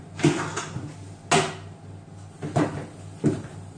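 The plastic lid of a Monsieur Cuisine Connect food processor being unlocked and lifted off its stainless steel bowl: four sharp clunks spread over a few seconds, the first two the loudest.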